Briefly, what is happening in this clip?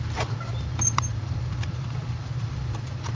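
Scattered light clicks and knocks of hard plastic RC truck chassis parts being handled and set down, over a steady low hum.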